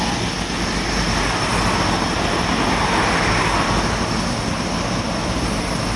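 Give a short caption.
E531 series ten-car electric commuter train running past on the line below, a steady rumble of wheels on rail.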